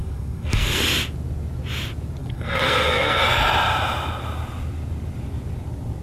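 A man breathing out in three short, faint breaths, then a longer sigh about two and a half seconds in.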